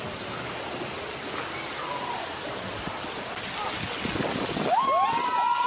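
Steady rush of falling and splashing water, getting louder about three and a half seconds in. From about four and a half seconds in, a person's voice gives long drawn-out shouts over it.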